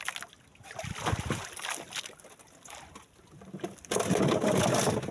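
Water sloshing and splashing beside an outrigger boat as a handline is hauled in by hand, with a louder spell of splashing about four seconds in that lasts over a second.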